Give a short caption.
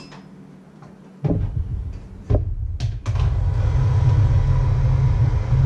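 Kitchen tap running into a sink while things are rinsed.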